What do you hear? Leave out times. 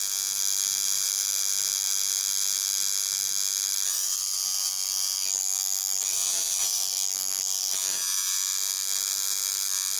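Electric tattoo machine buzzing steadily while lining a tattoo, with a few brief shifts in its pitch.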